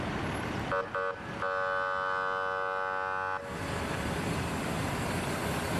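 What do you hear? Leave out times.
Fire trucks' engines running and pulling away, with heavy engine and road noise.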